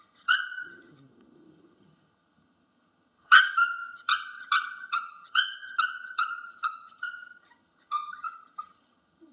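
A Chihuahua vocalising. It gives one sharp high yip, then a low wavering grumble for about a second, then a quick run of about a dozen high yips, two or three a second, growing fainter near the end, and a short low grumble to finish.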